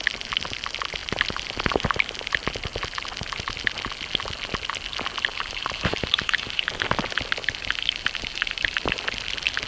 underwater life, perruel
homemade hydrophones in a small shallow stream leading to the andelle river in the village of perruel, haute normandie, france
Eure, Haute-Normandie, France métropolitaine